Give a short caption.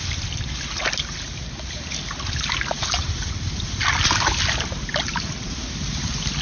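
Hands splashing and sloshing in shallow muddy paddy water while groping for fish: scattered small splashes and trickles.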